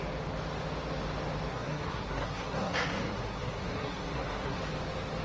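A heavy vehicle's engine running steadily with a low, even hum, and a short hiss about two and a half seconds in.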